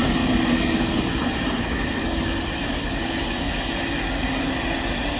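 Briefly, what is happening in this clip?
Freight train of loaded hopper wagons rolling past, a steady rumble of wheels on rails.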